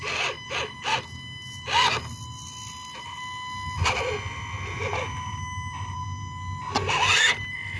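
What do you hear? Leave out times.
Axial SCX24 Deadbolt 1/24-scale RC rock crawler's small electric motor and gears whining in stop-start bursts as it climbs, the pitch wavering under load. Its tyres and chassis scrape and click on rock.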